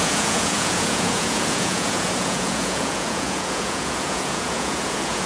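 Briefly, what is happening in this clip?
Muddy floodwater rushing steadily as it pours over a step into a house.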